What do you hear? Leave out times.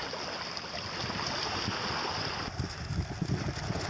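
Wind buffeting the microphone over a steady wash of calm sea on rocks.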